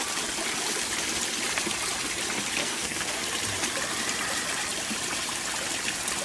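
Filtered water falling back into a fish pond: a steady trickle and splash from the pond filters' outlets, a perforated stormwater-pipe filter dripping and a box filter's spout pouring onto the water surface.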